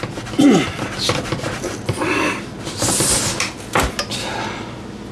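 Long slicing knife sawing back and forth through the hard, dried bark of a dry-aged beef strip loin, in a series of rasping strokes. A sharp knock comes about three and a half seconds in.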